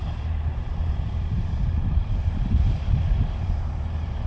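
Tecnam P2002 Sierra light aircraft's Rotax 912 flat-four engine and propeller running steadily at low power on the runway, a steady low drone.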